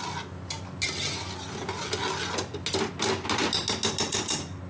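A metal spoon stirring rice in a large aluminium pot, scraping around the pot and knocking against its sides, with a fast run of knocks from about three seconds in.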